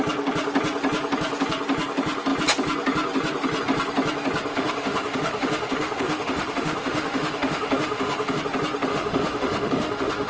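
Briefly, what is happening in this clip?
Old single-cylinder Deutz stationary diesel engine running steadily with an even, rapid beat, its belt pulley turning without load.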